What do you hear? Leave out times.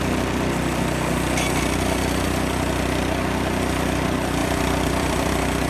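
Small gasoline engine of a Frontier OS18 band sawmill running steadily while its band blade cuts a board off a freshly felled locust cant.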